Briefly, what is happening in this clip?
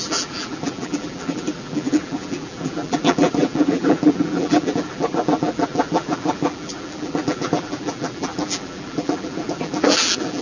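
Pencil sketching on paper: quiet, irregular scratching strokes.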